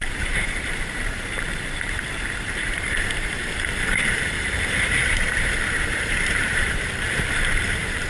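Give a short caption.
Orbea Occam mountain bike rolling along a dry dirt singletrack: steady tyre and drivetrain noise with sharp knocks and rattles from the bike over bumps, four of them louder than the rest.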